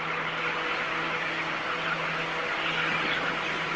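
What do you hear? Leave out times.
A dense, crowded flock of broiler chickens calling all at once, many overlapping chirps and clucks in a continuous din, over a steady low machine hum.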